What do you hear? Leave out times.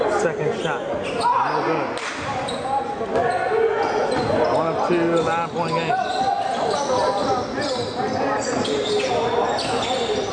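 Unclear voices of players and spectators talking in a large gymnasium, with a basketball bouncing on the hardwood floor during free throws.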